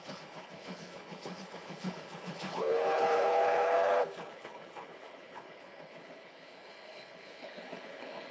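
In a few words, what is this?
steam train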